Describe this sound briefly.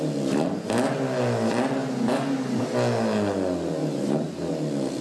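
A 2009 Honda Accord Coupe's 2.4-litre four-cylinder engine, heard at its exhaust tip, being revved in place.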